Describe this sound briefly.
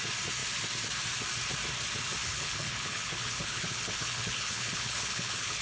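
Chicken and pork pieces sizzling steadily in a wok as soy sauce is poured over them, the sizzle easing slowly.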